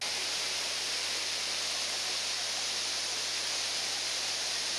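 Waterfall water rushing and cascading over rock steps, a steady hiss that briefly drops out just after the start.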